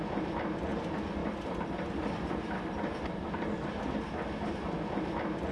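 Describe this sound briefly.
Cassoli RA C1 toilet-roll wrapping machine running.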